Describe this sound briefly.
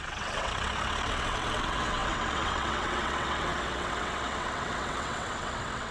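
Terex TLB 740S backhoe loader's diesel engine running under changing load, its pitch and level stepping up and down as the machine drives and works the front loader bucket.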